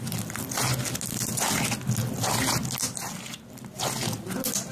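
Homemade slime being stretched, folded and squeezed by hand, giving irregular sticky crackles and pops. The loudest pops come a little past halfway and again near the end.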